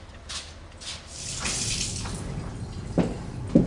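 Footsteps on pavement, about two a second, then a brief rush of noise and a low rumble, with two knocks near the end.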